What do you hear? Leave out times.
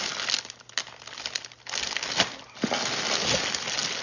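Plastic packaging crinkling in irregular bursts as a sherpa jacket is unwrapped and pulled out of its bag.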